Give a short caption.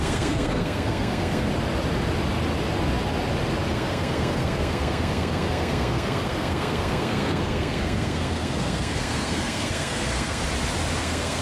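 Steady rushing of a mountain stream and small waterfall.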